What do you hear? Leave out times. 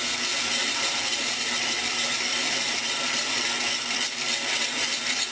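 Craftsman 100 drill press boring through steel plate with a twist bit: a steady, continuous cutting noise of the bit in the metal over the running motor.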